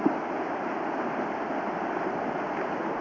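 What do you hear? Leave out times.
Steady rush of a fast, silt-laden mountain river running over rocks, a constant even noise of turbulent water.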